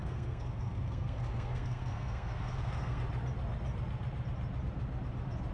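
A 1926 Case 18-32's 6.3-litre four-cylinder kerosene engine idling steadily.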